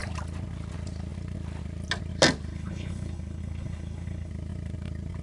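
Boat motor idling with a steady low hum. About two and a half seconds in there is a short splash as a smallmouth bass is lifted from the water beside the boat.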